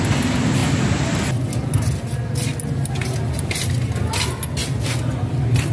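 Small metal clicks and jingles of a nut and lock washer being handled and fitted by hand onto the bolt of a motorcycle's gear-shift linkage, over a steady low hum.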